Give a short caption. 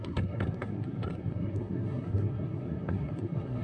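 Eating sounds: chewing rice and sambal, with a spoon scraping and clicking against the paper wrapper and banana leaf, over a steady low hum.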